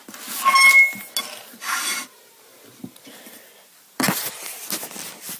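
Handling noise: a knock at the start, then rubbing and scraping with a short squeak, a quiet pause, and another sudden bump followed by small clicks.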